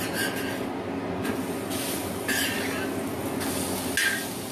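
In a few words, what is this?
spoon on pan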